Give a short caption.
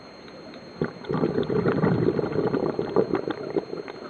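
Scuba diver breathing through a regulator underwater: a rush of exhaled bubbles.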